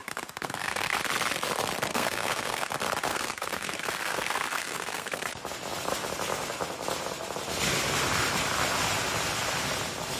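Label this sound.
firecracker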